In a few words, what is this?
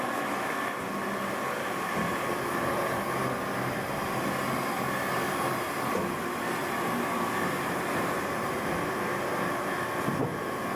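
machinery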